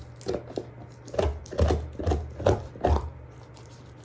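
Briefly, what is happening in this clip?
German shorthaired pointer chewing a beef bone.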